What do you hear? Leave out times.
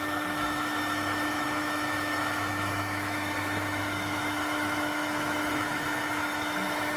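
CNC router spindle running with a steady high whine while its cutter engraves lines into a wood board. Underneath, a lower drive whine keeps rising and falling in pitch as the head traces the curves of the design.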